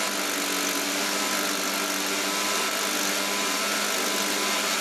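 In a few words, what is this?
leaf blower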